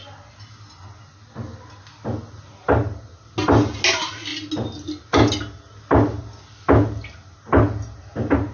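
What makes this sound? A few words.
pouring oil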